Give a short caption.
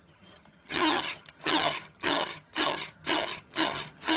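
Cordless drill-driver (a counterfeit Bosch GSR 18-2-LI Plus) forcing a large screw into a timber block under heavy load.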